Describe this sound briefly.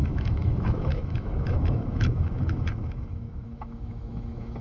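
A vehicle driving on a wet dirt road, its engine and tyres making a steady low rumble.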